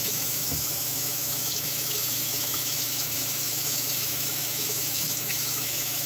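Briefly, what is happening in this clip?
Running water pouring steadily onto a window air conditioner's plastic mesh filter and splashing into a utility sink as the filter is rinsed clean.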